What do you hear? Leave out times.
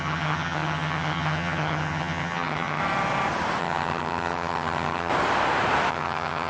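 Airbus A320-214's twin CFM56 turbofan engines running on final approach and landing, a steady jet noise with no break.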